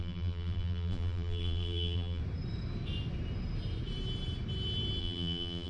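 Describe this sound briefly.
Steady low rumble of motorbike and scooter engines idling in stopped, crowded traffic.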